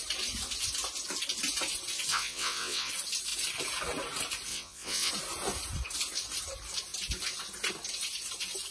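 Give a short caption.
Water from a garden hose running into and through a fish pump filter canister as it is rinsed out.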